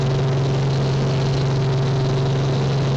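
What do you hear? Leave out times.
Helicopter engine and rotor noise heard from inside the cabin during takeoff and climb: a loud, steady drone with a strong low hum.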